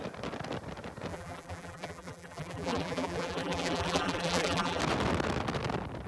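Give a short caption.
Wind buffeting an unshielded phone microphone on a small motorboat under way, over the rush of the boat through the water.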